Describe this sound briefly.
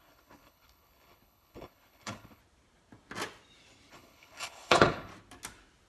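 Aviation snips cutting relief notches into a sheet of steel: a few quiet clips and knocks.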